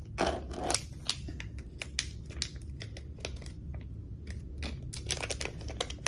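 Small packaging crinkling and ticking as it is handled: a sparse string of short, sharp crackles.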